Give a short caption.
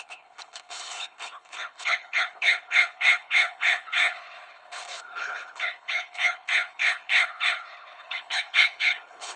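Wild turkey toms gobbling in three long bouts of rapid rattling notes. The toms are worked up against the fan of what they take for a rival strutting tom.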